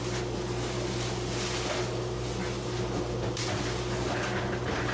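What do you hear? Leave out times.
Kitchen handling sounds: cupboard doors opening and closing and scattered sharp knocks of things being set down, over a steady low hum.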